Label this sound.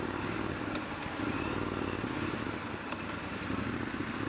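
motorcycle engine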